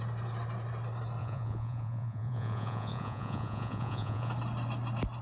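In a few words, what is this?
diesel engine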